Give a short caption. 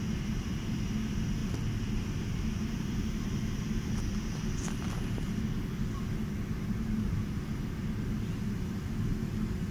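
Jet airliner's turbofan engines running during taxi, heard from inside the passenger cabin: a steady low rumble with a steady high-pitched whine over it.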